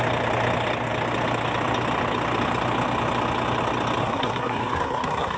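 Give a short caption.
Volvo FMX 400 truck's 13-litre six-cylinder diesel idling steadily, heard from underneath the truck close to the oil pan.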